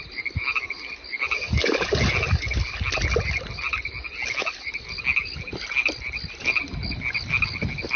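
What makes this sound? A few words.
frog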